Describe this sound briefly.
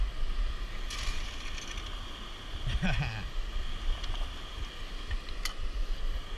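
Steady rush of water from a small creek waterfall, with a low rumble on the microphone and a few brief rustles and clicks.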